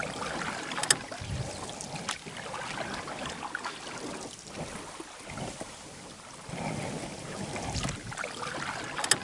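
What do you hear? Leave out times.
Kayak paddling on a river.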